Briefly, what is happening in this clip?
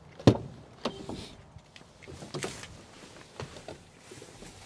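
Mercedes Sprinter van's front passenger door being opened.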